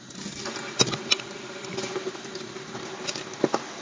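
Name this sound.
clicks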